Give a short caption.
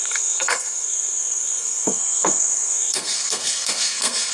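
Hammer blows on the old wooden siding of a house wall as it is opened up, some single and some in quick runs of strikes, over a steady high-pitched insect chorus.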